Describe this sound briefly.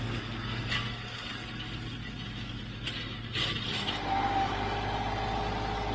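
Kioti CK3510SE compact tractor's diesel engine running under load while driving a flail mower through grass, its note shifting a few times. A steady whine joins in late on.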